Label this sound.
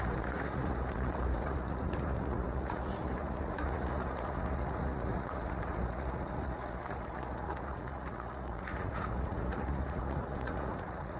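bicycle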